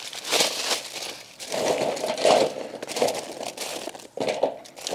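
Charcoal briquettes being stacked by hand around a galvanized metal trash can on aluminium foil: irregular clattering and scraping of briquettes with foil crinkling, loudest about two and a half seconds in.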